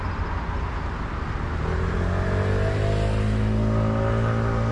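Motor vehicle engine running close by, its pitch slowly rising from about one and a half seconds in as it accelerates, over a steady street rumble.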